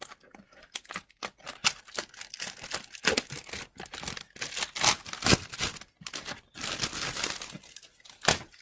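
Plastic shrink-wrap being torn and crinkled off a cardboard trading-card box, an irregular run of crackling rustles and tears.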